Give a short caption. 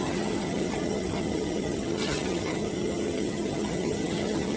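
Steady low electrical hum with a few faint clicks.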